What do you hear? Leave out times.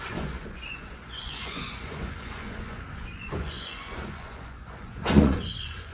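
A flannel overshirt being pulled off.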